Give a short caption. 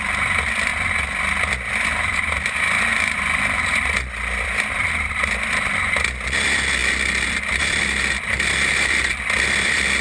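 Champ buggy's small kart engine running loud and steady at high revs, heard from a camera mounted on the kart as it drives laps.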